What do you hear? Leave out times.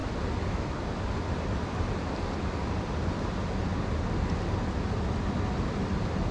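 Steady rushing noise of river water and wind on the microphone, growing slightly louder.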